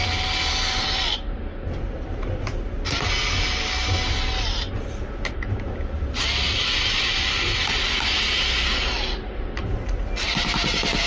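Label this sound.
electric screwdriver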